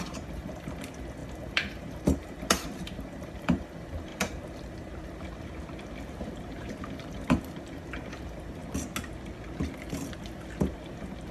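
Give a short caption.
A metal ladle clinking and scraping against a stainless steel stockpot as beef soup is ladled into a ceramic bowl, with pouring and splashing broth.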